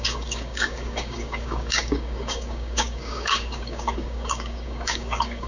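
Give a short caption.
A person chewing and biting battered fried food, with faint, irregular crunches and mouth clicks.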